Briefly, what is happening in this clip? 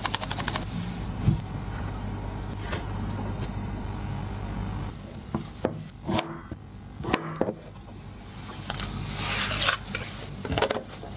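Close-up food-preparation handling sounds: scrapes, taps and clicks over a low steady hum.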